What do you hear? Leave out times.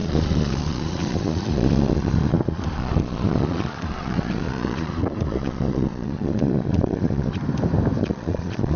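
Wind buffeting the microphone of a camera on a moving bicycle.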